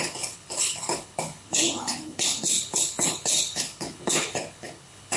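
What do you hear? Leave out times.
A utensil stirring dry flour, sugar and yeast in a glass bowl.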